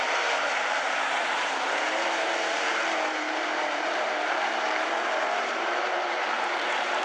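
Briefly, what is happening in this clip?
Dirt-track modified race cars' engines running hard at race speed: a loud, continuous engine noise from several cars, their pitches rising and falling as they speed up and back off through the turns.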